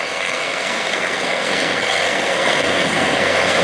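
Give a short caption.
Steiger PTA-325 Panther III tractor's Caterpillar 3406 diesel engine running steadily under load while pulling a strip-till bar.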